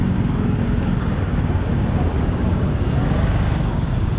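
Steady road traffic noise: engines of cars and motorcycles running.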